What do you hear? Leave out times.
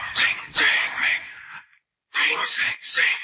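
Isolated rock vocal track with the instruments removed.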